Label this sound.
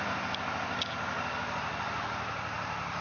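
motorcycle engine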